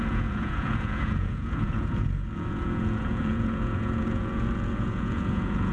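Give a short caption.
Hatchback race car engine running hard, heard from inside the cabin, its pitch rising and falling through gear changes.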